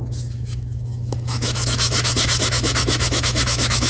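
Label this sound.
hammer tapping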